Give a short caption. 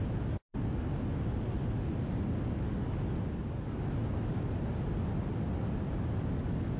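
A Europa light aircraft in level cruise: a steady rush of wind on an externally mounted microphone, with the engine and propeller droning underneath.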